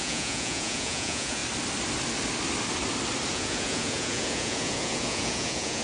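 Steady rush of falling water from a waterfall, an even noise with no let-up, cut off abruptly at the very end.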